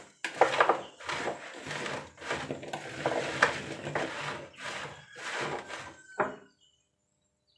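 A large spoon stirring cured black olives and spices in a plastic bowl: a run of irregular scraping, clattering strokes that stop abruptly a second or so before the end.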